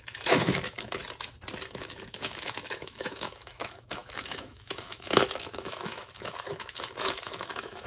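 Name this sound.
paper wrapper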